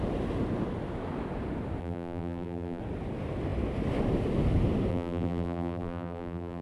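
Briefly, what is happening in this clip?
Ocean surf washing in and out around the feet, with wind buffeting the microphone.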